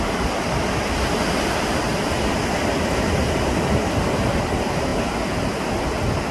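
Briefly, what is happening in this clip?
Steady rushing of sea surf and wind, with a low rumble of wind buffeting the microphone.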